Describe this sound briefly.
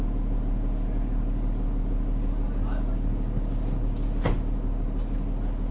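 Cummins ISL9 diesel engine of a 2010 New Flyer D40LF city bus running at a steady, unchanging pitch, a low hum heard from inside the passenger cabin.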